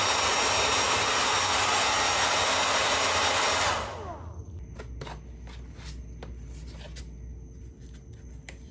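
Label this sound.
heat gun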